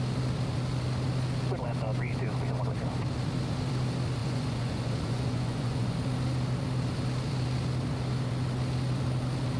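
Cessna 208B Grand Caravan's single turboprop engine and propeller running at a steady pitch, heard inside the cockpit as a loud, even low hum.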